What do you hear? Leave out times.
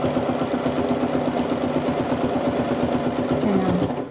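Domestic sewing machine stitching fast and steadily while free-motion quilting with a ruler foot, the needle clattering in a rapid even rhythm over the motor's hum.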